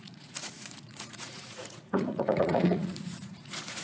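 A quick run of knocks on a wooden door about two seconds in, lasting under a second, with a plastic bag crinkling around it.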